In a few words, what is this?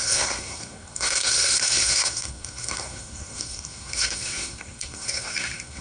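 footsteps in grass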